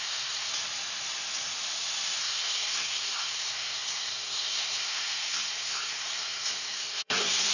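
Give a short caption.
Kochur loti (taro stolons), potatoes and prawns sizzling in oil in a kadai while a spatula stirs them, with a few faint ticks.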